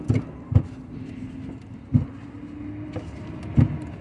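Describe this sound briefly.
Gloved hands working at a car battery in its tray: a string of irregular knocks and clunks of plastic and metal, about eight in all, over a steady low hum.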